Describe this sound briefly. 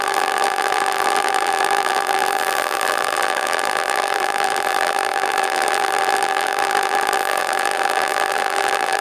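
A small electric motor running with a steady, even whine.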